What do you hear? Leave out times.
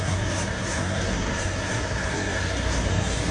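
A heavy vehicle engine runs with a steady low rumble.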